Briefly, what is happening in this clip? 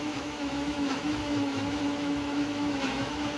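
Countertop blender running, blending a yellow drink.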